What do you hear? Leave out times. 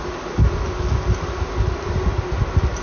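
Portable induction hob buzzing steadily under a pan of frying carrot fritters, a constant mid-pitched hum over a light sizzle.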